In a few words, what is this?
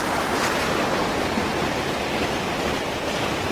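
sea waves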